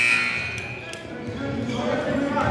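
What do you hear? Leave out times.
Basketball game in a gym: a ball dribbling and sneakers squeaking on the hardwood under players' and spectators' voices.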